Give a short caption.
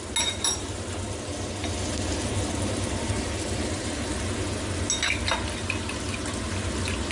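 Tomatoes and onion sizzling steadily as they sauté in oil in a stainless frying pan.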